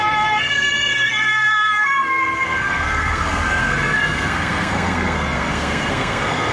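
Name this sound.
siren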